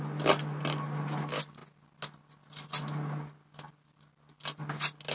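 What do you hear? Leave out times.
Filleting knife cutting along a bass's backbone and ribs, with drawn-out slicing strokes and short clicks as the blade meets bone and the plastic chopping board.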